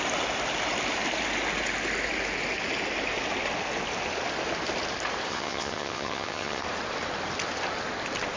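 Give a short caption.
Shallow river rushing steadily over a stony bed.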